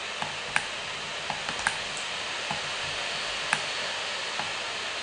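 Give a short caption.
Light, irregular clicks of a computer mouse and keyboard, about a dozen, over a steady microphone hiss.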